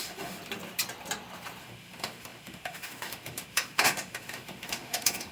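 Scattered light clicks and ticks of hands sorting a furnace's wiring harness and its plastic connectors, with a few sharper clicks about four seconds in.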